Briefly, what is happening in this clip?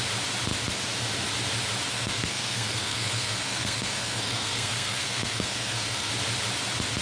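Steady rush of a waterfall pouring down a rock face into its plunge pool.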